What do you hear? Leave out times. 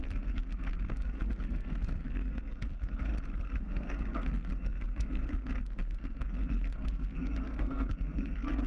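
Wind rushing and buffeting over an action camera's microphone on a mountain bike riding downhill, with the knobby tyre running over dirt and constant small rattles and clicks as the bike hits bumps.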